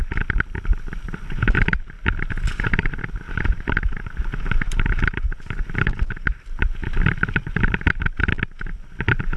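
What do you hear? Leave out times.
Mountain bike ridden fast along a dirt singletrack, heard from a handlebar-mounted camera: wind buffeting the microphone and tyres running on dirt, with frequent clattering knocks from the bike jolting over bumps.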